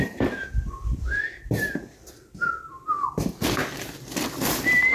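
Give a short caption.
A person whistling a tune of short notes that slide up and down, over knocks and clatter of objects being handled.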